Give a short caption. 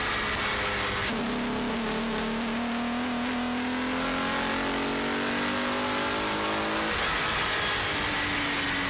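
Palmer Jaguar JP-LM race car heard onboard at speed: the engine's note rises and falls through the lap, jumping in pitch a few times at gear changes. Heavy wind rush fills the open cockpit.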